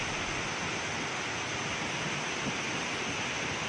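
Steady rush of swollen floodwater pouring over a spillway and through a sluice, an even, unbroken noise of falling water.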